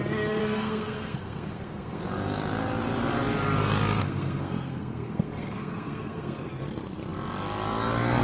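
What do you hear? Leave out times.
Racing karts' small engines running at speed as the pack laps past.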